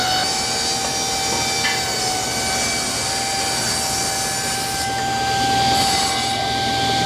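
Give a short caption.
Table saw running at speed while a leg blank clamped in a plywood jig is fed through the blade for a taper cut.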